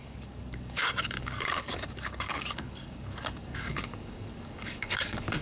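Large laminated cards being handled: a few brief scrapes and light taps as a card is slid and set into a small card stand.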